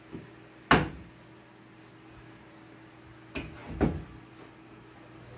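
Sharp knocks of things being handled and set down on a kitchen counter: a light one, a loud one about half a second in, then a pair about three and a half seconds in, over a steady low hum.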